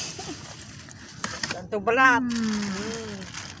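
A woman's voice: a drawn-out exclamation starts about two seconds in and slowly falls in pitch, with quieter vocal sounds around it, over steady background noise.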